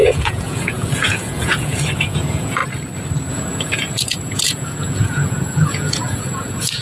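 Long-tailed macaque cracking open peanut shells and chewing the nuts: scattered small sharp cracks and crunches, with a few crisp snaps around the middle and one near the end.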